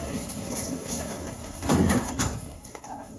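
Elevator door sliding with a low rumble, swelling about one and a half seconds in with a few knocks, then dying away near the end.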